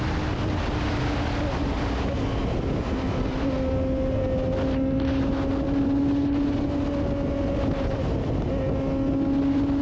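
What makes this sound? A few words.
motorcycle engine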